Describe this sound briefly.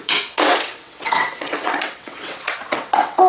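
Toddlers' hands, food and a plastic sippy cup tapping and knocking on plastic high-chair trays.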